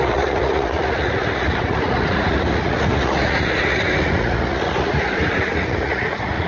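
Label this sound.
wind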